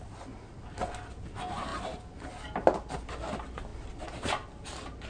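Plastic tyre lever sliding around a bicycle wheel rim to peel the tyre off, with faint scraping and rubbing of the tyre against the rim and a sharp click about two and a half seconds in.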